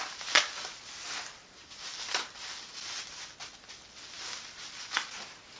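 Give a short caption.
Bubble wrap crinkling and rustling as a plastic model horse is unwrapped from it.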